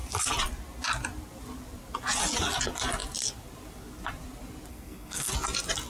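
Coated work gloves rubbing and scraping against a sneaker's knit upper and foam sole as the shoe is turned over in the hands: short, scratchy rustles in several small clusters, the longest about two and a half seconds in.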